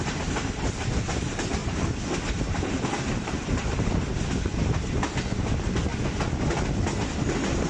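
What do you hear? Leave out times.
Moving Pakistan Railways passenger train heard from an open coach window: a steady rumble of wheels on the track with a constant clickety-clack over the rail joints.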